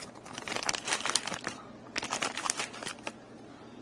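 Plastic crinkling and crackling as a compost tumbler's plastic panel and its packaging are handled, in two bursts of about a second and a half each that stop a little past three seconds in.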